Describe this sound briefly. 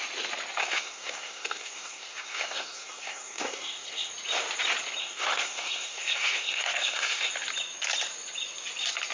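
Large fresh leaves rustling and crackling as they are handled and pinned with thin bamboo splints, in short irregular rustles and clicks.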